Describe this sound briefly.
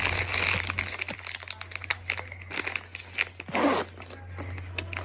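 Rustling and crinkling of packaging and a fabric dust bag as a handbag is taken out and handled, with scattered light knocks.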